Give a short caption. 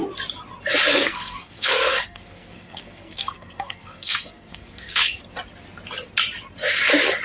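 Close-miked eating sounds of a crispy fried chicken leg being torn apart by hand and chewed: many sharp, wet, sticky clicks, with a few longer crackly stretches as the coated skin and meat pull apart.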